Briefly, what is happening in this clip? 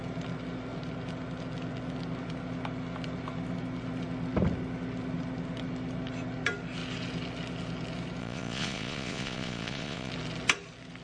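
Cheese, butter and heavy cream sizzling steadily in a stainless steel skillet, with a metal fork stirring and a few sharp clicks of the fork against the pan.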